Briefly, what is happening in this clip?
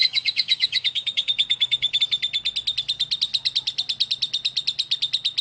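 Lovebird singing ngekek: a long, unbroken, high-pitched chattering trill of very rapid chips, delivered non-stop in the 'konslet' style.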